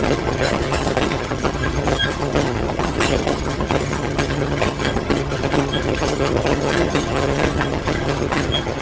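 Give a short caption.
Grand Canyon Railway steam train rolling along: a steady rumble of wheels on the rails, with frequent clanking and clicking from the cars and a few short squeaks.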